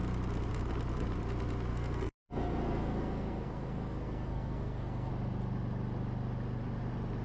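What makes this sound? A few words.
motorcycle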